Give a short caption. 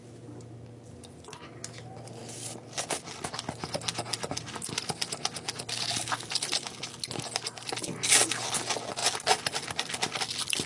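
Close-miked eating sounds.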